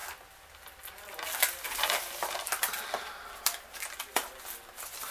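Cellophane shrink wrap on a Blu-ray case being picked at and peeled off by hand: scattered crinkling with sharp plastic clicks, busiest in the middle.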